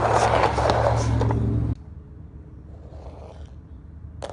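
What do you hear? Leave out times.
Toy car rolling across a wooden floor.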